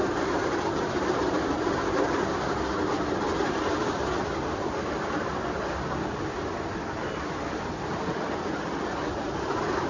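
Steady rumble and rush of the paddle steamer La Suisse under way: paddle wheels and engine churning the water, with water rushing along the hull.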